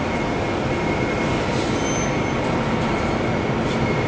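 Steady hum and hiss of SMT production-floor machinery, with a thin high whine held steady over it.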